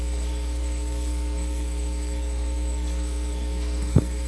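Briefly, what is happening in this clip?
Steady electrical mains hum.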